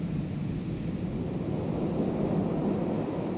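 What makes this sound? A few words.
ocean surf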